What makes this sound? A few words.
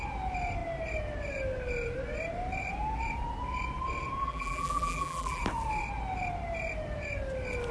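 cricket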